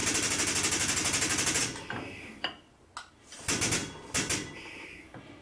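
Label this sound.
hydraulic press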